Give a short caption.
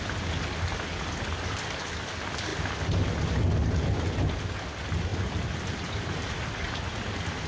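Thunderstorm: steady heavy rain with low, rolling thunder rumbling throughout.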